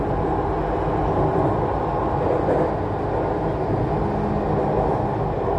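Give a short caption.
MRT Jakarta electric train running at speed, heard from inside the carriage: a steady rumble of wheels on rail mixed with the hum of the traction motors.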